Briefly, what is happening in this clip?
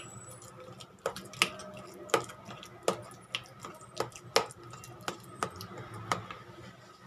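Raw eggs being beaten with a metal utensil in a stainless-steel bowl.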